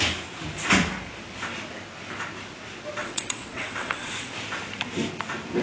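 A few faint, sharp computer-mouse clicks: two close together about three seconds in, and more near the end.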